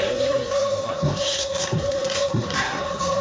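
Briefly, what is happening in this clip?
A steady high hum of two held tones.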